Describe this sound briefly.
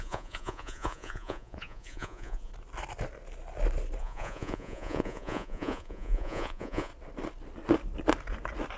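Close-miked crunching and chewing of soft powdery ice coated in matcha powder: a dense, continuous run of crisp bites and chews.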